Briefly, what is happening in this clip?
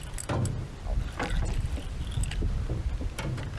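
Wind rumbling on the camera's microphone over the water, with scattered clicks and knocks from handling a spinning rod and reel while playing a hooked fish.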